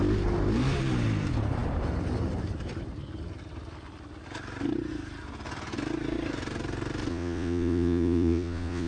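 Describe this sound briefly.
KTM SX-F Factory Edition four-stroke single-cylinder motocross engine being ridden hard, its pitch repeatedly climbing and dropping as the throttle is opened and shut.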